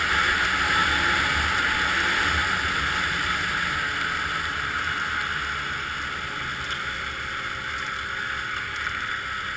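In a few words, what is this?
snowmobile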